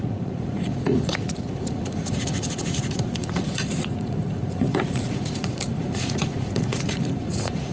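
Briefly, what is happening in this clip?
Hands pressing and smoothing glued painted-paper feathers flat on a tabletop: soft paper rubbing and rustling. About four sharp knocks stand out.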